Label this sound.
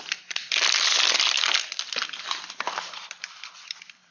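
plastic wrapper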